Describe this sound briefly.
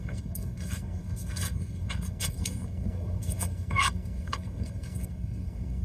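A knife cutting and scraping a mullet on a plastic cutting board.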